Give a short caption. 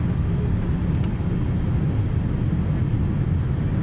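Jet airliner heard from inside the cabin as it rolls on the ground: a loud, steady low rumble of engines and wheels.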